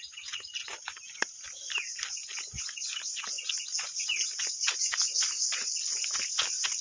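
Steady high-pitched chorus of insects, with irregular crackling and snapping of footsteps and legs brushing through undergrowth on a forest path.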